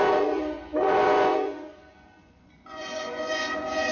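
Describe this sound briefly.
Air horn of a CSX ES40DC freight locomotive sounding for a grade crossing as it passes close by.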